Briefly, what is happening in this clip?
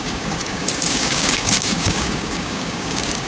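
Clear plastic grafting film crinkling and rustling as it is wrapped and pressed around a tree trunk.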